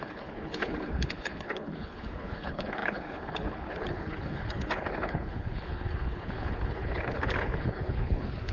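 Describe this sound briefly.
Mountain bike rolling down a dirt singletrack: tyres crunching over dirt and small stones, with the bike rattling and clicking over bumps and wind rumbling on the microphone.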